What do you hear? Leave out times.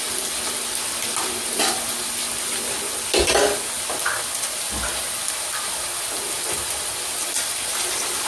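Onion and tomato masala sizzling in a frying pan, with a spatula scraping and tapping against the pan a few times.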